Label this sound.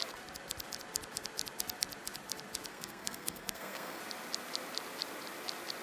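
keyboard switch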